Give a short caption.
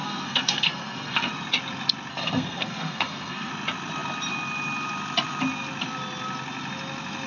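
JCB 3DX backhoe loader's diesel engine running steadily as the backhoe arm digs, with a held mid-pitched tone that comes and goes. Sharp clanks and knocks from the bucket and arm sound several times over the engine.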